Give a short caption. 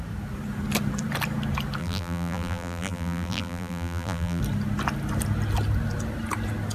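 Golden retriever's muzzle working at the water surface: small splashes, lapping and wet mouth clicks as she mouths and drops bread crumbs into the water, scattered irregularly over a steady low hum.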